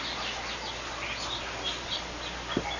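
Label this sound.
chirping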